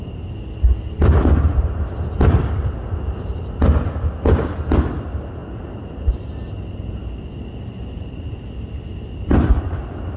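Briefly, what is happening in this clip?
Aerial fireworks shells bursting overhead: about fifteen sharp bangs at irregular intervals, some in quick pairs or clusters, several trailing off in a short echo.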